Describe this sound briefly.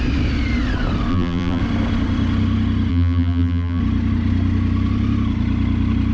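Triumph Tiger 800XC's three-cylinder engine running with a steady low hum.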